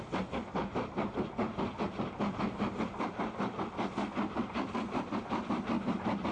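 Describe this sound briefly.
Two Caprotti-valve-gear steam locomotives, BR Standard Class 5 No. 73129 and three-cylinder BR Standard Class 8 No. 71000, double-heading a passenger train as they pull away, with a rapid, continuous stream of exhaust beats and steam hiss.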